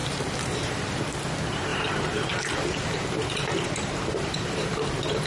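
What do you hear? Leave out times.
A person biting into and chewing a sauced baked chicken wing: faint, wet chewing with scattered small clicks.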